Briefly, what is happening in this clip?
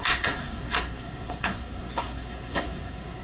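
Scattered small plastic clicks and taps as a tube of hair gel is handled and squeezed onto a hand.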